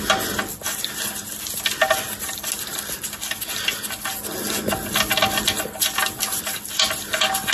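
Loosened oil-sump drain plug being unscrewed by gloved fingers: faint scattered clicks and scratches of the plug turning on its threads, with two sharper clicks near the end.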